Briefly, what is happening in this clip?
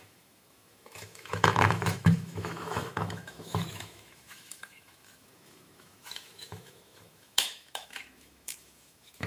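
Sharp clicks of a desoldering pump, cocked and fired again and again as the transformer's pins on a microwave oven control board are desoldered.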